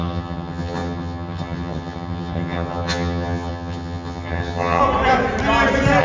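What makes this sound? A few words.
crowd shouting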